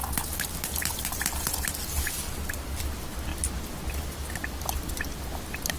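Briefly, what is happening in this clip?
A plastic seasoning shaker being shaken over a pot of water and flour.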